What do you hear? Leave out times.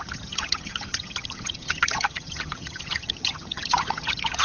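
Large fish thrashing in a shallow muddy puddle: irregular splashing and sloshing of water, with bursts of heavier splashes.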